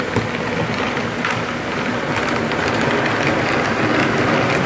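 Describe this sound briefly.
OO gauge model diesel multiple unit running along the track, its rumble growing steadily louder as it comes nearer, with occasional faint clicks.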